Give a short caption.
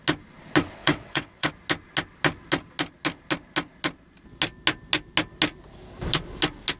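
A steel chisel being tapped with a hammer, chopping into a clamped block of wood.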